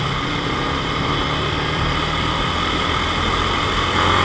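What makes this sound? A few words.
motorcycle engine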